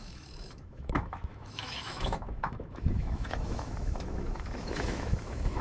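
Sailboat mainsail being lowered: stiff sailcloth rustling and crinkling as it slides down the mast. Rope runs briefly through a pulley block at the start, and fittings give a few sharp clicks.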